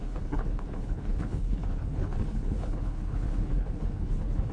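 A vehicle driving, its engine giving a steady low rumble with a faint hum, and small ticks scattered over it.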